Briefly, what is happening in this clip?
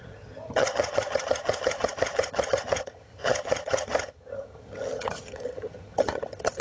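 Airsoft rifle firing.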